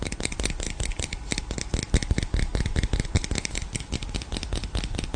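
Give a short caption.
Fingernails rapidly scratching and tapping a small hard plastic object held close to the microphone: a dense, fast run of fine ticks that goes on without a break.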